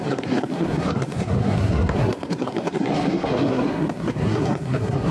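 Aerial firework shells bursting, with many sharp crackling pops in quick, irregular succession over a steady low rumble.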